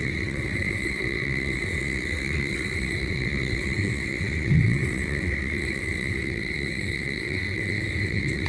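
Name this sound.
background hum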